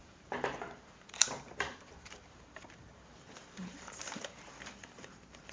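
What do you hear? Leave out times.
Soft rustling of leaves and flower stems as cut roses are handled and pushed into a flower arrangement, with a few short sharp clicks.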